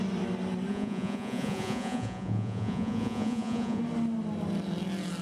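Several dirt-track race cars' engines running under throttle as the cars lap the oval, pitch rising and falling as they pass.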